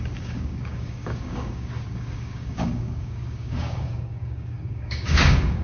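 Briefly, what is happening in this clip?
Sliding lift doors and cab fittings clunking and rattling over a steady low hum from an EPL traction lift modernised by Kone.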